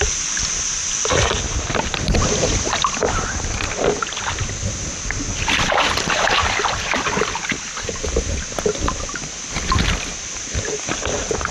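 Water splashing and sloshing in irregular bursts as a hooked fish thrashes at the surface and is scooped into a landing net, loudest about five and a half seconds in.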